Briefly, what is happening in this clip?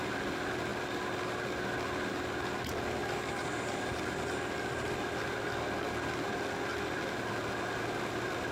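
Robot vacuum running: a steady whirring hum from its motor and brushes.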